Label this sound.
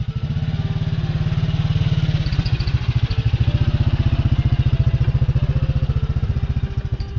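ATV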